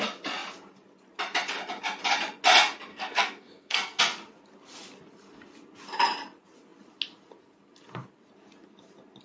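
Dishes and cutlery clattering: a quick run of clinks and knocks for a few seconds, then a few single knocks near the end.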